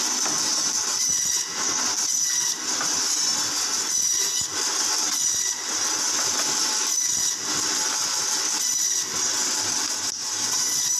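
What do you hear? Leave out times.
Butcher's meat band saw running with a steady high whine, its blade cutting again and again through frozen beef silverside, the sound swelling and dipping with each pass.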